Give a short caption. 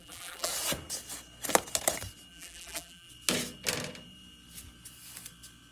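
Thin plastic takeout container being handled and its clear lid unsnapped and taken off: bursts of crinkling and clicking with several sharp snaps, over a faint steady hum.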